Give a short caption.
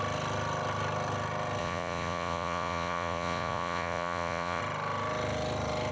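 Scroll saw running steadily, its reciprocating blade cutting a wooden jigsaw puzzle piece with a rapid, even chatter.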